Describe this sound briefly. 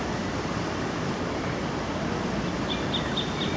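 Steady rushing noise of wind and the flooded river's fast-flowing water.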